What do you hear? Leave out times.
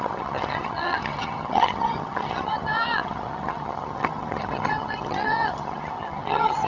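Cricket ground ambience from the field microphones: several short, high-pitched shouted calls from players or spectators over a steady outdoor background.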